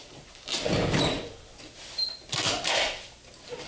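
Old upholstery fabric being pulled and torn away from a wooden chair frame with a staple puller, in two main noisy pulls about a second in and again near three seconds in, with a brief high squeak between them.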